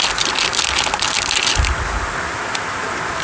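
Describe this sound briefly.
Crinkling and rustling handling noise in two bouts.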